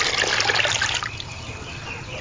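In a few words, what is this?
pouring water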